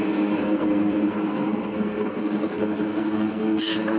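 A motor vehicle's engine runs with a steady hum under road and wind noise. A short hiss comes near the end.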